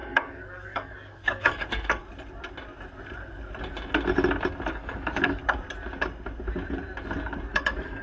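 Sprint car rolling slowly through the pits, its chassis and the camera mount rattling with many irregular clicks and knocks. Under them is a low rumble that grows louder about a second in.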